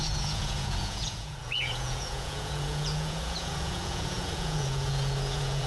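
Scattered short bird chirps, one louder chirp about two seconds in, over a steady low engine hum that shifts pitch a couple of times.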